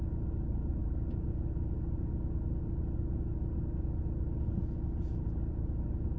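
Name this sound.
car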